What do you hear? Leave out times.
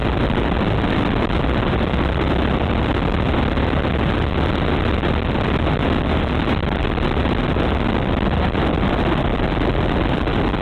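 Go-kart engine running under racing load, heard loud and steady from a camera mounted on the kart, with wind on the microphone.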